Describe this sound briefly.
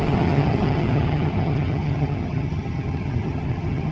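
Steady in-cabin noise of an Airbus A220 airliner heard from a window seat by the wing: the hum of its Pratt & Whitney PW1500G geared turbofans and rushing airflow over a low drone.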